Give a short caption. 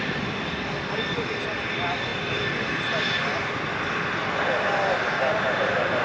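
Rolls-Royce Trent 700 turbofans of an Airbus A330-300 running at taxi power.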